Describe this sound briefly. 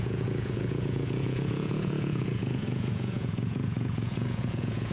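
Car engine idling steadily close by, a low, even exhaust note with no revving.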